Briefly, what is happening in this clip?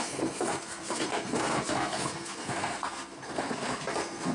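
Brown paper packaging rustling and crinkling as it is pulled open and unwrapped by hand, in an irregular run of crackles.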